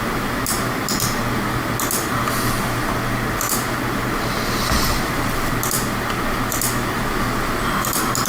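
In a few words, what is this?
computer mouse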